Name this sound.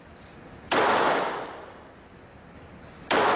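pistol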